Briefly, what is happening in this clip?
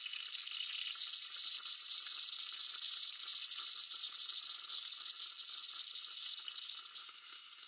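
Metal lathe cutting a long metal bar, played back sped up about tenfold, so the machining noise becomes a steady high hiss.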